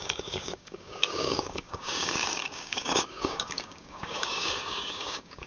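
Close-miked eating sounds from several men: chewing boiled organ meat and sipping broth from spoons and small bowls, with short light clicks of spoons on the bowls.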